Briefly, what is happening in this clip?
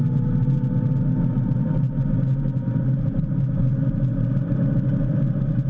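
Electric motorbike's Cromotor hub motor whining at speed.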